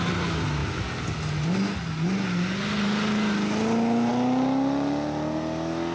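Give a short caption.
Mercedes 500 SLC Group 2 race car's V8 under hard acceleration uphill.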